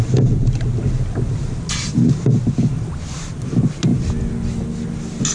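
Scattered knocks and rustles of fishing gear being handled on a plastic kayak, with a few brief splashy bursts. A steady low hum comes in about three and a half seconds in.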